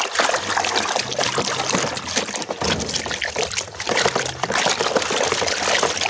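A hand swishing and splashing through soapy water in a plastic basin, a steady run of small splashes and sloshes.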